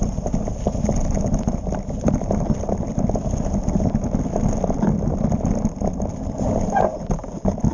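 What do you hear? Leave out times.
Mountain bike rattling and knocking over a rough, root-covered trail at speed, heard through a handlebar-mounted camera: continuous tyre rumble with quick clatters from the frame and chain.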